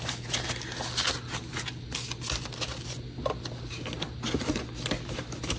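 Paper banknotes being handled on a desk: faint rustling and light taps, with one sharper click about two seconds in.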